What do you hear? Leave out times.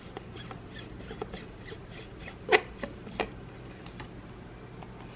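Handling noise from a Bitspower upgrade kit's clear reservoir cylinder being fitted onto its pump-top base: faint rubbing and small plastic taps.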